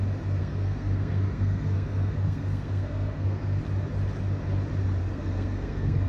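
Diesel lorry engine idling: a low, steady hum that throbs about four times a second.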